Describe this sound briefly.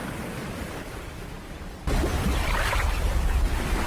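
Small waves lapping and washing over a pebbly shoreline.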